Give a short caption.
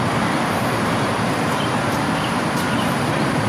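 Steady road traffic noise, an even wash of passing vehicles with no distinct events standing out.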